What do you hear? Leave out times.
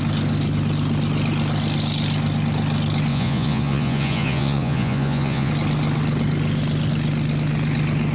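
Hawker Hurricane Mk.I's Rolls-Royce Merlin III V12 engine running steadily at low taxiing power, propeller turning, with a deep, even note.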